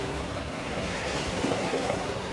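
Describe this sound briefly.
Small sea waves washing against shore rocks.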